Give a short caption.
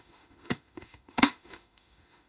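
Plastic lid being pressed onto a clear plastic deli tub.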